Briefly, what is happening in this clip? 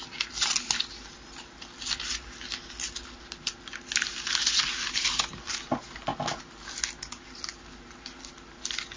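Notebook paper rustling and crinkling as hands turn, press and fold squared-paper pages, in irregular bursts with a few sharp clicks.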